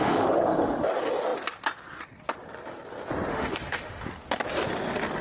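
Skateboard on Thunder 148 trucks: wheels rolling on asphalt, a few sharp board clacks, then the trucks grinding along the edge of a low bench, with more clacks near the end.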